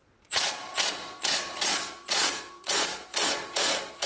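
Ratchet wrench clicking through a steady series of strokes, about ten at two to three a second from half a second in, turning down the forcing bolt of a ball joint separator to press an outer tie rod end out of the steering knuckle.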